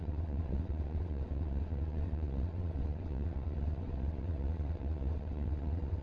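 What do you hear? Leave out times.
Massey Ferguson 50HX backhoe loader's diesel engine running.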